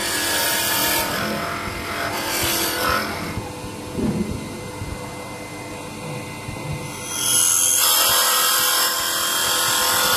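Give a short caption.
Mini wood lathe's motor running steadily while the tool-post cutter cuts into a spinning wooden workpiece.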